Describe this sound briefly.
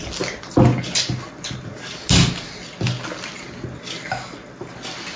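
Small scattered taps, knocks and handling noises of babies eating finger food.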